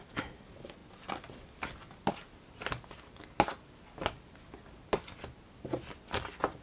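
Oracle cards being picked up off a cloth-covered table and squared into a deck: short, irregular taps and flicks of card on card, roughly two a second.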